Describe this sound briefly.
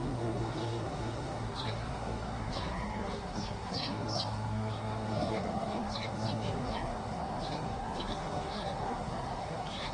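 Birds chirping: many short, high chirps scattered irregularly.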